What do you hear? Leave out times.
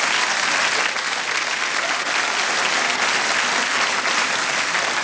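Studio audience applauding, dense steady clapping.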